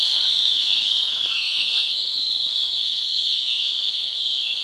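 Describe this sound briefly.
Whistling fireworks fired from the ground.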